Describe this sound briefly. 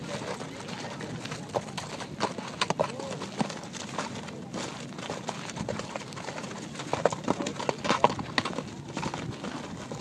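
Horses' hooves striking hard dirt in an irregular run of thuds as several horses walk, trot and prance about, with faint voices in the background.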